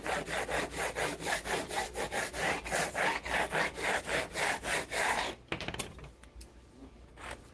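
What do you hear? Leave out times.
Paper transfer tape being rubbed down by hand over a vinyl decal on a wooden tabletop, burnishing it so the vinyl lifts off its backing.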